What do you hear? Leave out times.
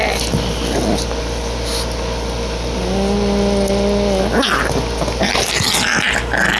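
Small dog growling in play in short, irregular bouts while it mouths and bites at a hand.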